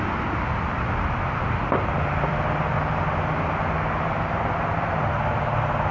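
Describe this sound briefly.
Boeing 737 jet engines at takeoff thrust, heard from afar as a steady rushing noise during the takeoff roll.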